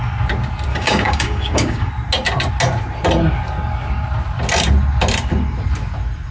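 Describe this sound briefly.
Sharp metallic clicks of a socket wrench tightening the bolts at a rear drum brake backing plate in a crisscross sequence.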